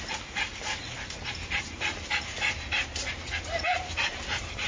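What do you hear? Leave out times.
Dog panting rapidly as it walks on a leash, a quick regular rhythm of breaths.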